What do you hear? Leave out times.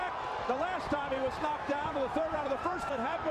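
Boxing broadcast sound: indistinct voices throughout, with repeated short sharp smacks of gloves landing.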